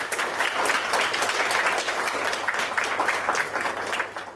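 Audience applauding: many people clapping together in a dense, steady patter that dies away and cuts off near the end.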